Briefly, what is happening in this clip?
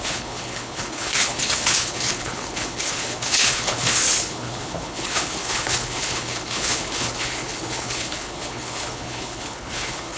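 Bamboo sushi rolling mat and plastic wrap being handled on a wooden cutting board as a sushi roll is pressed and rolled.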